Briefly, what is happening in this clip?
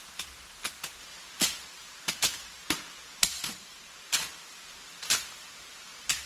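Machetes chopping through brush and saplings.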